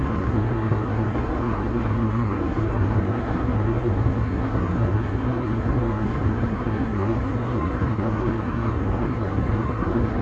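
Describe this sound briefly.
JR West 117 series electric train standing still with its on-board equipment running, heard inside the car: a steady hum with two held tones over a low rumble and whir.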